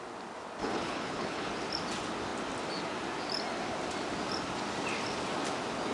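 Steady outdoor background noise that gets louder suddenly about half a second in, with a few short, high bird chirps scattered through it. No thunder is heard.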